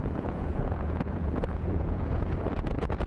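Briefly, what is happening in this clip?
Wind buffeting and crackling on the microphone of a moving motorcycle, over the steady low hum of its engine at cruising speed.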